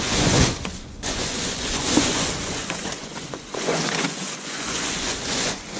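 Black plastic rubbish bags rustling and crinkling as gloved hands grab, pull and rummage through them in a plastic wheelie bin, in several bouts with brief pauses.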